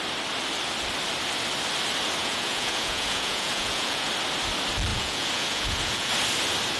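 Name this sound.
rain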